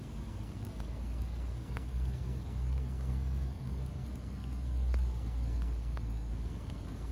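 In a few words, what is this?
thunder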